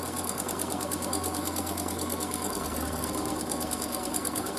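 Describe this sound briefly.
Domestic sewing machine running steadily during free-motion quilting, its needle stitching quickly through the quilt in a fast, even rhythm.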